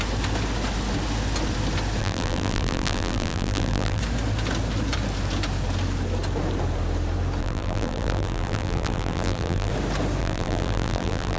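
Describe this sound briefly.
Toyota Hilux LN106's diesel engine running steadily under load as it tows a car through shallow river water, with water splashing and wind on the microphone.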